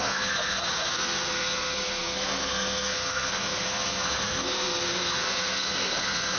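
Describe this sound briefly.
Vacuum cleaner running steadily as its hose and brush nozzle are drawn over a dog's coat.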